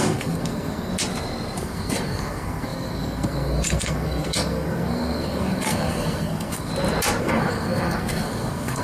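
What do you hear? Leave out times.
Scattered sharp clicks and knocks, about ten of them at uneven gaps.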